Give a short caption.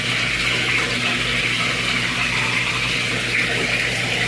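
Steady rush of moving water in a fish pond from its filtration and circulation, with a low steady hum beneath it.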